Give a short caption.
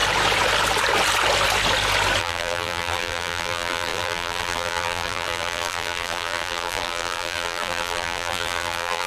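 Shallow rocky stream running steadily over stones, with a few brief splashes as a plucked duck is dipped and rinsed in the water.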